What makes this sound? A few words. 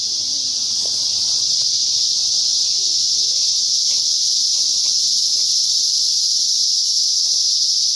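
cicada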